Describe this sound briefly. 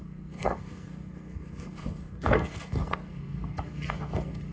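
Handling noise as a vinyl record is changed on a turntable: a few separate soft clicks and knocks.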